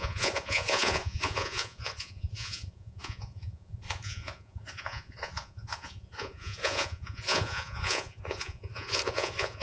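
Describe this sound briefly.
Hands handling a Traxxas Bandit RC buggy: irregular small plastic clicks and taps, a few louder knocks, over a steady low hum.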